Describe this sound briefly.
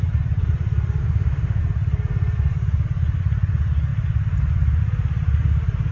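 Honeybees buzzing faintly over a steady low rumble.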